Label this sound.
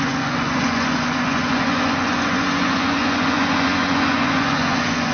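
tractor engine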